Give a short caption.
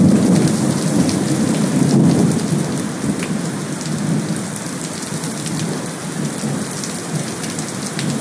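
Heavy downpour with a steady hiss of rain throughout.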